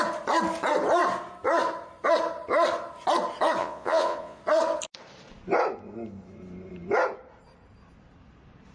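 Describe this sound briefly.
German Shepherd dogs barking in a guard-dog display.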